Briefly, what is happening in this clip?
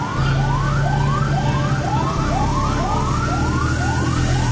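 Police siren sounding continuously.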